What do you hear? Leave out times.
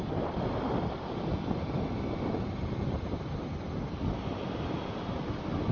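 Wind rushing over the microphone of a moving Aprilia RS4 125, with the motorcycle's single-cylinder four-stroke engine running underneath as the bike gathers speed slowly.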